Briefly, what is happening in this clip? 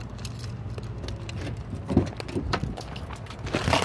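Footsteps crunching on loose gravel, a few separate steps, over a low steady hum.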